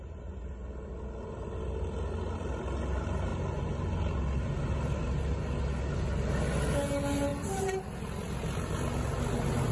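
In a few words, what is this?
diesel locomotive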